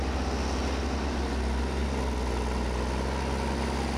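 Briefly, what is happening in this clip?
Large farm tractors' diesel engines working on a silage clamp, a steady low drone. The sound changes abruptly several times where the footage cuts from one tractor to another.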